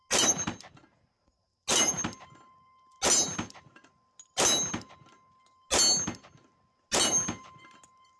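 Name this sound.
pistol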